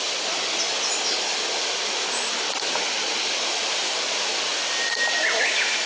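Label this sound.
outdoor ambience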